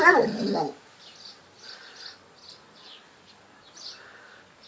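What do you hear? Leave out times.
Small birds chirping in short, scattered high chirps throughout.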